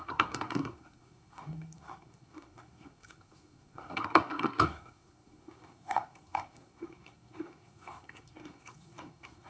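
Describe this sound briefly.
Chewing a mouthful of chalk bitten from a large block.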